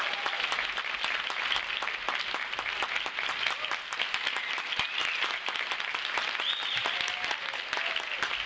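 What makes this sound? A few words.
applause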